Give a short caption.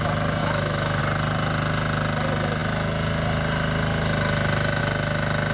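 Small engine running steadily at a constant speed.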